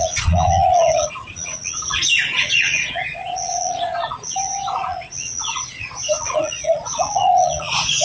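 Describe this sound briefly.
Birds calling.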